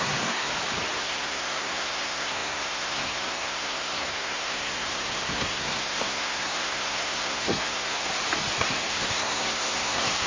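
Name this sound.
waterfall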